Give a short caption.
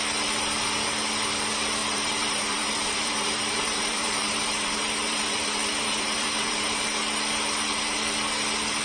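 Pressure washer running, its wand spraying water into a washing machine's plastic tub to fill it for a leak test. The motor hum is steady throughout.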